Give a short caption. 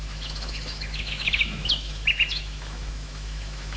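Small birds chirping and twittering in repeated short bursts, over a steady low hum.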